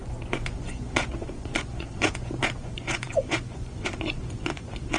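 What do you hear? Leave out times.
Close-miked biting and chewing of a ruby cocoa chocolate-coated ice cream bar, the thin chocolate shell cracking and crunching in quick crackles between chews.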